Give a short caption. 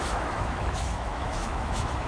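Children's voices shouting and calling in the background, with no clear words, over a steady low rumble.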